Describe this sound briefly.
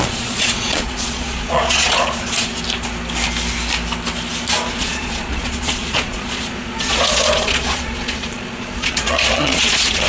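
A cardboard helmet box being handled and opened.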